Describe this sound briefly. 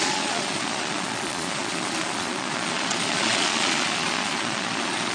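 Small waves breaking on a sandy beach and washing up the shore.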